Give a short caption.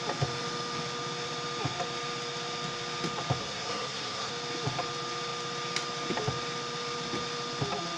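Homemade 3D printer running a print: its stepper motors hum in steady tones.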